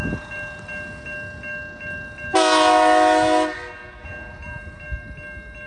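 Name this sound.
train horn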